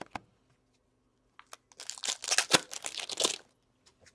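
Upper Deck hockey trading cards being handled and slid through the hand: a few light clicks, then about two seconds of crinkling and rustling.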